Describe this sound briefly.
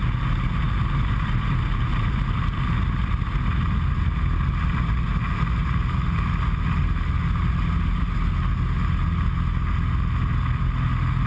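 Kitfox Series 5 light aircraft's engine and propeller running steadily, heard from inside the cockpit.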